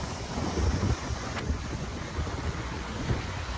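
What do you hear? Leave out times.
Steady rush of rain and traffic on a flooded road, heard from inside a vehicle.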